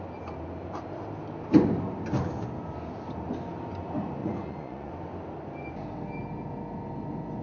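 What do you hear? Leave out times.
Upstroke press brake running with a steady hum, with sharp metal clanks as sheet-metal workpieces are handled against the bending tools.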